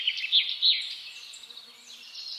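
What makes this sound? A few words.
bird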